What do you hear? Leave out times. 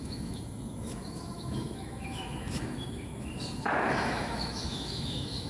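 Honor guards' boots landing in unison: light marching steps.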